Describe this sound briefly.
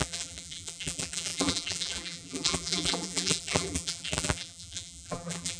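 Mustard seeds and urad dal crackling in hot oil in an aluminium pressure cooker, with many sharp, irregular pops over a steady hiss, while a wooden spoon stirs them: the tempering stage, with the mustard seeds fully spluttered.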